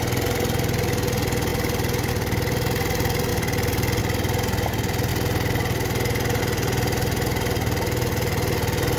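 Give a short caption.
Cub Cadet 122 garden tractor engine running steadily under load as it drags a weight-transfer pulling sled, with no change in pitch or level.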